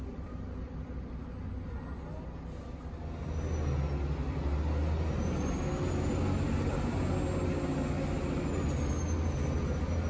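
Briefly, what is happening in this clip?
Mercedes-Benz O405NH city bus heard from inside the cabin: the engine runs steadily at low revs.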